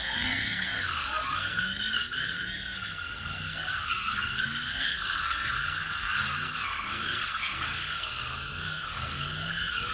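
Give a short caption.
Car doing a burnout: the tyres squeal continuously, the pitch wavering.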